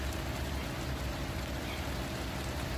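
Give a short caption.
Steady rain falling on the river's surface, over a low rumble, with a few sharp ticks scattered through it.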